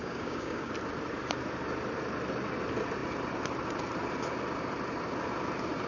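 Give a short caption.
Street traffic heard from a moving bicycle, mainly a lorry's engine running just ahead.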